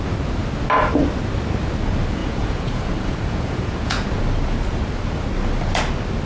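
A small screwdriver set down on a table with a short double clatter about half a second in, then two single sharp clicks as the plastic drone is handled.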